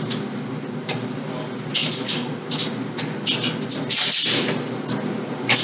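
Shooting range background: a few short, sharp cracks and clicks at irregular intervals, the strongest about two-thirds of the way through, over a steady low hum.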